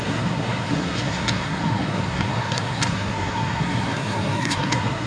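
Steady air-conditioner noise fills the room, with a faint steady high hum. Over it come a few faint clicks from a hand hydraulic crimper being worked on a cable lug, and a sharper click near the end.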